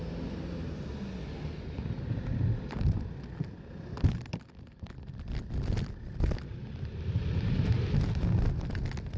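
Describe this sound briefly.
Wind buffeting the microphone of a moving bicycle ride.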